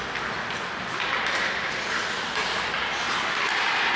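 Ice hockey play in an indoor rink: scattered sharp clicks and taps of sticks on the puck and ice over a steady haze of skating and rink noise.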